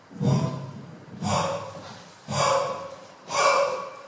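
A man's hard breaths blown straight into a microphone at floor level, pushing powdered pigment across the floor: four sharp rushes of breath about a second apart, each starting suddenly and tailing off.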